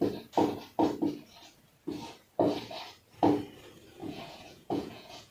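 Marker pen writing on a whiteboard: a quick string of short strokes, two or three a second, as letters are drawn.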